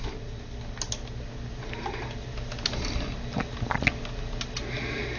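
A few faint, scattered clicks of computer keys, spaced irregularly, over a low steady hum.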